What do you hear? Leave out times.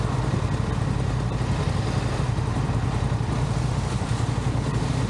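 Motorcycle engine running steadily while under way, under a constant rush of riding noise.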